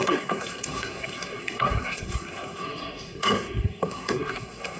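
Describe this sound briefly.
A wooden spoon stirring milk into a butter-and-flour roux in a stainless steel saucepan, scraping and knocking lightly and irregularly against the pan as the sauce thickens.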